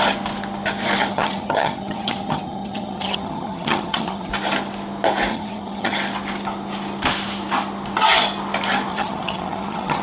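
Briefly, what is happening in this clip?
Kitchen knife cutting raw chicken on a cutting board.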